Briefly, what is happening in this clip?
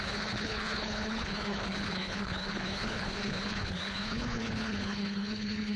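X550AIOP quadcopter's electric motors and propellers buzzing, heard from a camera on the craft itself, with a high motor whine above the propeller hum; the pitch wavers as the throttle changes.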